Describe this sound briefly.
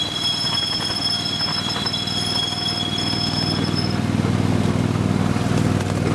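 Ride-on miniature train running along its track: the locomotive's motor hums steadily while the wheels clatter over the rails, with high-pitched wheel squeals coming and going.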